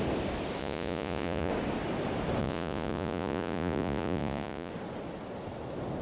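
Ocean surf washing in, a steady rushing that swells and eases, softer for a while about four and a half seconds in.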